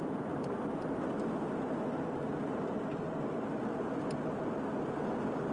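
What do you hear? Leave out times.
Steady, loud rush and rumble of a jet airliner's engines and airflow, heard from inside the passenger cabin.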